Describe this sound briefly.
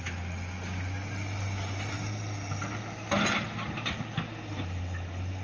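Hydraulic excavator's diesel engine running steadily as a low hum.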